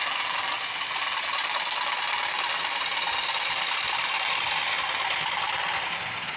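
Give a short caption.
Model Class 20 diesel's DCC sound decoder playing a recorded English Electric engine sound through its small twin speakers, with a high whistle that slowly falls in pitch. The rattle of the model wagons' wheels on the track grows louder as they pass close.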